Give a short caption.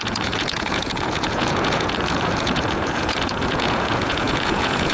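A mountain bike sets off and rides along a wet, slushy road.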